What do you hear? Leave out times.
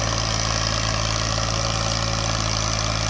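Farm tractor's diesel engine running hard at a steady pitch as it pulls a trolley heavily loaded with sugarcane.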